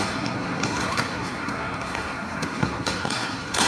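Cardboard box being opened by hand: small scrapes, taps and crinkles of cardboard, then a brief louder scrape near the end as the cardboard is pulled open.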